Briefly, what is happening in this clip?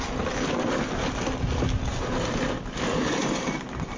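Loose plastic LEGO bricks handled and sorted by hand: rustling of the box and pieces.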